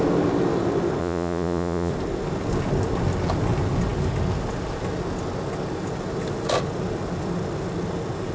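Steady road and engine noise of a moving car, heard inside the cabin. A faint click comes about three seconds in and a sharper click about six seconds in.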